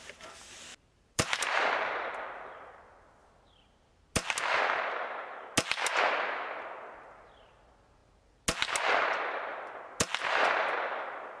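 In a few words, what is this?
rifle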